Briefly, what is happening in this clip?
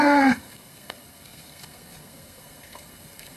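Swiss Army knife blade prying the steel back off an iPod 4th generation's plastic front: a handful of sharp, separate clicks, the last ones loudest, as the case's retaining tabs give way.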